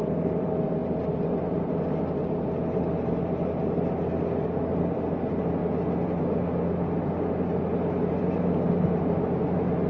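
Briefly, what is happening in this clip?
Toyota MR2 (SW20) cruising at a steady speed: constant engine and road noise from its mid-mounted four-cylinder engine and tyres.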